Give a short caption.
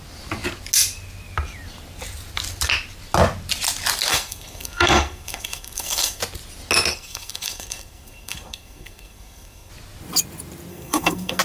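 Scattered clinks and knocks of a steel tomahawk head and small tools being wiped, picked up and set down on a wooden workbench.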